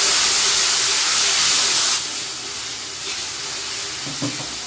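Hot oil in an iron kadai sizzling loudly as a wet ingredient goes in, the water flashing off in the oil. About two seconds in the sizzle drops to a lower, fading hiss, with a few light knocks near the end.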